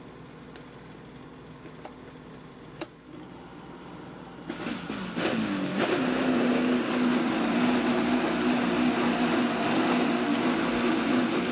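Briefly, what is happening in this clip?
Countertop blender with a variable-speed dial blending a strawberry banana smoothie of fruit, milk and ice. It runs quieter at low speed.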